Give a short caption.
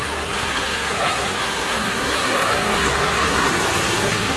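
Street noise: a steady rumble of road traffic with a low engine hum, and people talking in the background.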